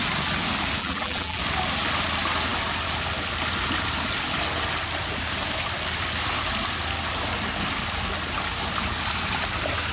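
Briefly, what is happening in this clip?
Water pouring steadily from spouts in a stone wall into a shallow wading pool and spilling over a stone step: a constant rushing, splashing flow.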